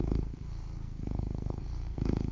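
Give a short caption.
Tabby cat purring steadily.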